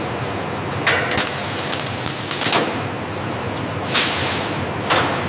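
Four short bursts of compressed-air hiss, about a second or so apart, over a steady background of factory noise.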